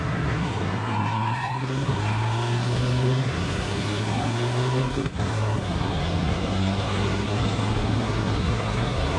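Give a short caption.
Turbocharged 5.4-litre V8 of a Ford F-150 at full throttle from a standstill, heard from inside the cab, its pitch climbing and dropping back at each upshift.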